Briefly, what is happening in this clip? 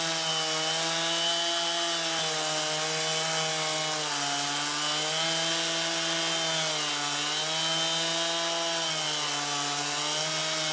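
A chainsaw mounted on a Logosol F2+ chainsaw mill runs at full throttle, ripping a log lengthwise.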